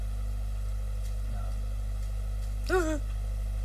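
Steady low hum, with one short vocal sound from a person about three seconds in.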